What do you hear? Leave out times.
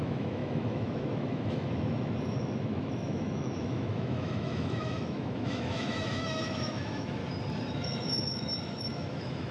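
Rhaetian Railway train with panoramic cars rolling past along the platform, a steady loud rumble of wheels on rails.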